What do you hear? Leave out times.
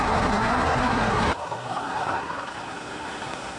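Vehicle engine noise.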